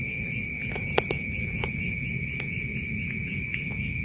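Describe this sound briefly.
Crickets trilling steadily in one unbroken high note.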